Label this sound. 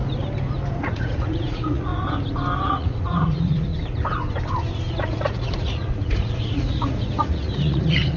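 chicken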